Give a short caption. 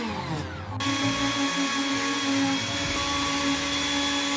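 Electric orbital sheet sander running steadily against a painted car door panel, sanding it down.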